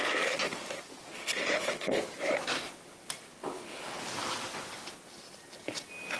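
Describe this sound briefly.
Squishing and scraping as a tarallo is pressed and turned by hand in wet glaze in a plastic bowl, in uneven bouts.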